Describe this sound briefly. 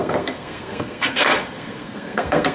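Hand plane shooting the 45-degree mitre edge of a wooden panel on a shooting board, each stroke a short scraping cut that takes a shaving and cleans table-saw marks off the bevel.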